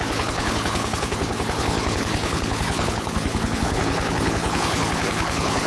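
Helicopter sound: a rapid, even chopping of rotor blades over a steady low hum.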